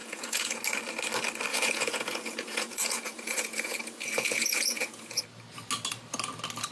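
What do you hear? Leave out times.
Small clicks, taps and light knocks from a Tonka toy cement mixer's white plastic drum and chute being fitted by hand onto its red pressed-steel frame and truck body.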